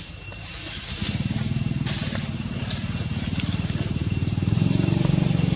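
A motorbike engine running nearby, starting about half a second in and growing louder, then cutting off abruptly near the end.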